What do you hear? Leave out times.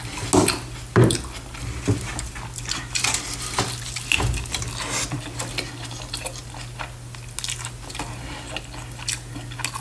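Close-up eating of a chipotle wrap.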